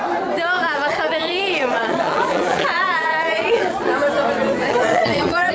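Several young women's voices talking over one another, with chatter from others around them.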